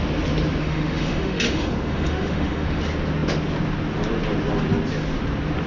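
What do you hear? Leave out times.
Aerial tramway cabin full of boarding passengers: a steady low machinery hum under indistinct chatter.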